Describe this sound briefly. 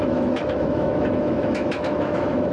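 Wildfire roller coaster train moving through the station: a steady machine hum with scattered sharp clicks and clacks.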